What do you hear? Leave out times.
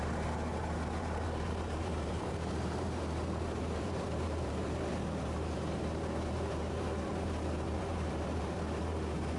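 Cessna 172's piston engine and propeller running at takeoff power, heard from inside the cockpit: a loud, steady drone.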